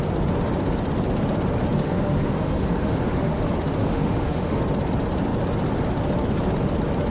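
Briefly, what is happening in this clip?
Diesel engines in a U-boat engine room running steadily: a loud, even, unchanging drone, heaviest in the low end.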